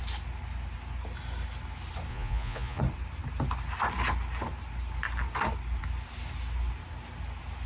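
A few scattered soft clicks and taps of small objects being handled on a desk, the loudest about two and a half seconds in, over a low steady hum.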